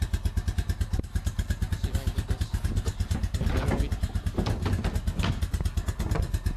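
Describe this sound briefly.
Honda Rancher 350's single-cylinder four-stroke engine idling with a steady, even thump through its stock exhaust, shortly after a cold start.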